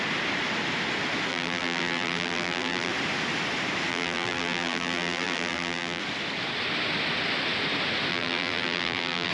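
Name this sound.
river rapids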